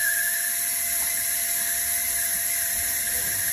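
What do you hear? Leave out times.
HumminGuru ultrasonic vinyl record cleaner starting its cleaning cycle after a button press.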